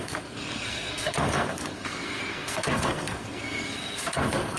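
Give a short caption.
Steel strip fed through a roller straightener into a punching press.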